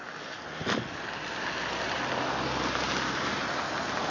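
Wind rushing over a phone's microphone, growing louder after about a second, with a single knock near a second in.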